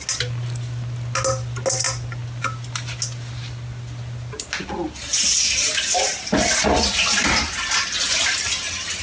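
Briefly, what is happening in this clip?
Raw rice poured from a stainless-steel bowl into a pot of coconut milk: grains rattle and patter off the bowl and into the liquid as a run of scattered clicks and hissing.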